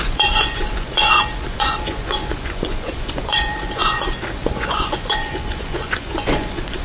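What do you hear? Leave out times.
Metal spoon and fork clinking against a ceramic plate as the last of the food is scooped up: a string of short, ringing clinks at irregular intervals.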